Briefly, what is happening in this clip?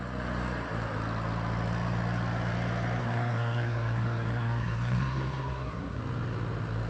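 Diesel truck engines labouring through deep mud under heavy load, their pitch rising and falling as the drivers work the throttle.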